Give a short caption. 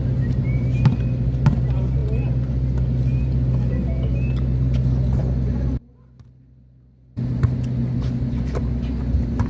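Outdoor basketball court sound of a pickup game: players' voices calling out now and then and occasional knocks of the ball, over a steady low mechanical hum.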